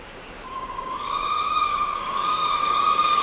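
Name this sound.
steam train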